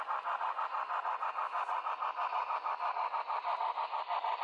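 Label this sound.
model locomotive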